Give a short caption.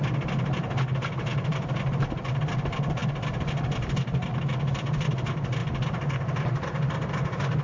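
Miniature steam locomotive hauling its riding car along the track, heard from right behind it: a loud, steady running rumble with rapid clicking throughout.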